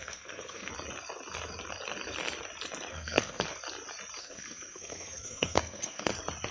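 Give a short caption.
Footsteps and rustling through wet grass and undergrowth, with scattered clicks and taps.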